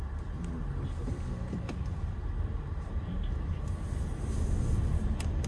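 A car driving along a street: a steady low rumble of engine and road noise.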